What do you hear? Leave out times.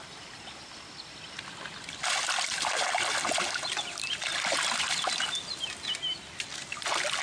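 A hooked fish splashing at the surface of the river as it is drawn into a landing net, with water sloshing and dripping.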